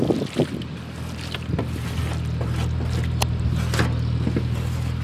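Chopped raw chicken liver sliding and being scraped by hand off a steel plate into a metal pot: soft wet squelches with scattered light clicks of metal on metal. A steady low hum runs underneath from about half a second in.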